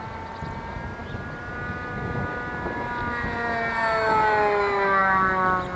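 Kaos 60 radio-controlled model airplane flying past overhead, its motor note swelling and dropping steadily in pitch as it goes by, with faint wind rumble on the microphone.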